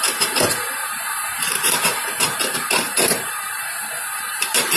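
Craft knife trimming a frayed cut edge: a run of small, irregular scrapes and clicks.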